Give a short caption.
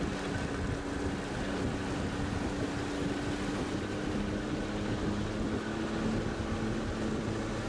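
Mercury outboard motor on a fishing boat running steadily under way, a constant drone with water rushing past the hull.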